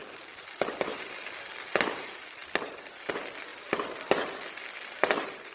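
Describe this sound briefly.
Fireworks display.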